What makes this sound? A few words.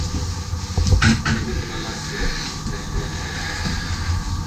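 door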